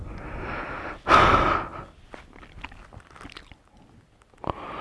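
Rushes of air hitting the microphone, a loud one about a second in and a shorter one near the end, with scattered small clicks and taps between them.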